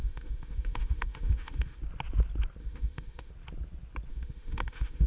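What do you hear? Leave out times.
Mountain bike riding over a dirt singletrack trail: a continuous low rumble of the ride with frequent irregular clicks and rattles from the bike jolting over bumps and roots.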